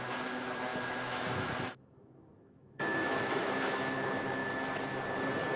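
Steady factory machinery noise with a constant high-pitched whine running through it. It drops out almost to silence for about a second midway, then resumes unchanged.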